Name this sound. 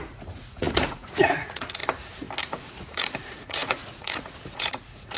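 ratchet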